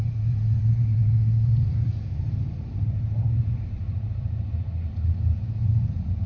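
Diesel-electric freight locomotives approaching under power, their diesel engines making a deep, steady rumble that swells a little about half a second in.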